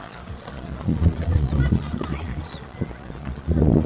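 Dull thuds of a player's running footsteps and touches on a football on grass close by, a quick irregular run of them about a second in and a louder thump near the end.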